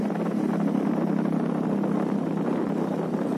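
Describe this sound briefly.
Motorcycle engine running steadily at cruising speed with road and wind noise, heard from the moving bike itself.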